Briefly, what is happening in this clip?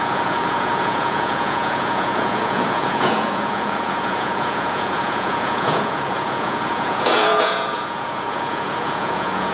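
Heavy truck engine running steadily.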